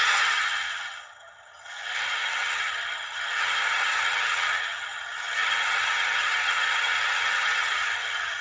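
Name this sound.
engine sound effect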